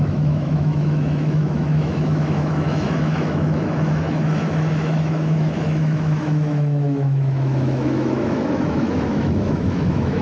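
Engines of a large propeller aircraft flying close by: a loud, steady low hum over rushing noise. The hum drops slightly in pitch about seven seconds in as the plane passes.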